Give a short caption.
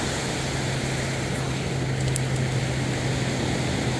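Ocean surf washing in over the sand, a steady rushing noise.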